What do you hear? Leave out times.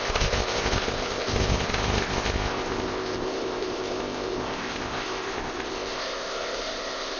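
FPV quadcopter's brushless motors and propellers whining, the pitch rising and falling constantly with the throttle during acrobatic flying.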